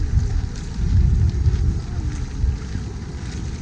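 Wind buffeting the microphone: an uneven, gusting low rumble, strongest in the first two seconds and easing off after that.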